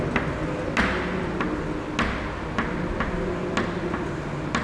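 Chalk tapping on a chalkboard while cells are drawn: a string of sharp, irregular taps, about one every half second.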